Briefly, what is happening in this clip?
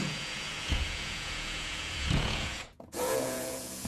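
Power drill with a 12 mm bit boring through the hollow PVC skins of a uPVC window frame to open a trickle-vent slot.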